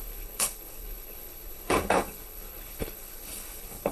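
Kitchen items being handled: a few short knocks and clinks, the loudest pair about two seconds in and another near the end, over faint room tone.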